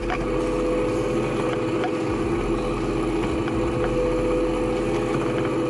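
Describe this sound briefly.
Bench drill press motor running at a steady hum while its bit drills small holes through a carbon-fibre dashboard panel, with faint ticks from the cutting.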